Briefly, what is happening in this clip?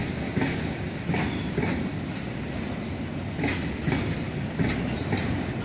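Freight train of covered wagons rolling past.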